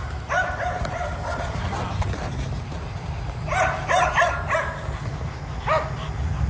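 Kerry Blue Terriers barking in short clusters of yips and barks, the busiest burst about three and a half seconds in. Near the end an electric RC truck's motor comes in with a low hum that rises steadily in pitch as it speeds up.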